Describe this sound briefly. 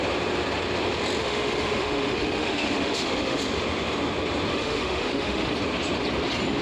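A DD51 diesel locomotive drawing five ballast-laden Hoki 800 hopper wagons slowly through station trackwork during shunting.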